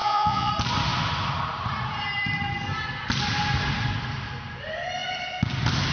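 Volleyball spikes: three sharp smacks of a hand on the ball, about two and a half seconds apart, echoing in the hall, with short squeaks of shoes on the court floor between them.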